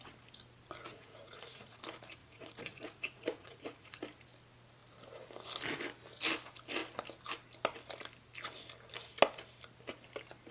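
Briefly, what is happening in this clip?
A person chewing mouthfuls of spicy baby cuttlefish salad with rice noodles and raw vegetables: irregular wet chewing and biting sounds coming in clusters.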